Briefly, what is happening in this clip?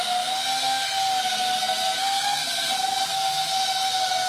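Daguerre V8 FPV cine drone's brushless motors and 5-inch propellers whining steadily in flight, the pitch dipping and rising a little with throttle.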